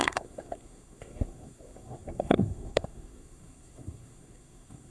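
Water sloshing and splashing as a camera goes under the surface, then the muffled knocks and low rumble of sound heard underwater, with the loudest sharp knock about two and a half seconds in.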